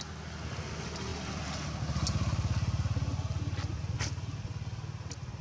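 A motor vehicle's engine passing along the road: it grows louder to a peak about two to three seconds in, then fades away.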